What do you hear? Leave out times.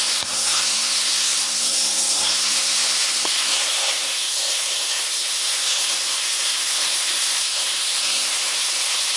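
Plasma cutter torch cutting 3 mm steel plate with its current turned down.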